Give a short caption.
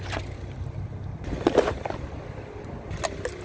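A car tyre rolling over brittle plastic objects and crushing them, in a run of short cuts: sharp cracking, snapping and crunching of plastic, and squashed drink bottles giving way, with a few quieter stretches between.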